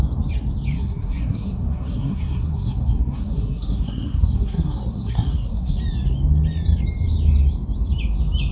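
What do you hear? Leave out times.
Small songbirds singing and chirping faintly, several quick trills and short repeated notes overlapping, over a low background rumble.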